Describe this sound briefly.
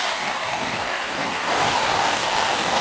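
Automatic carton sealing machine running, a steady mechanical hiss from its drive belts and taping head as a carton goes through, ending in a sharp clack.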